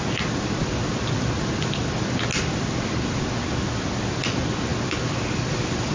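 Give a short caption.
A handful of faint, scattered clicks and taps from a small plastic eyeshadow compact being handled.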